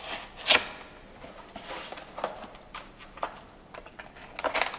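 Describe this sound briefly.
A cardboard product box being pulled open and unfolded by hand: the card scrapes and rubs in irregular bursts.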